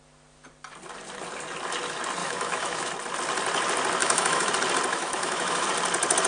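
Bicycle-pedal-driven wood lathe spinning up, with a hand-held turning tool cutting into the bark of a boxwood blank. A rhythmic mechanical clatter with a scraping cut starts about half a second in and grows steadily louder.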